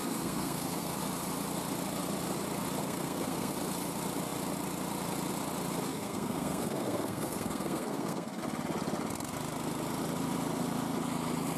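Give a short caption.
Small gas engine of a homemade motorized dog sled running steadily under way.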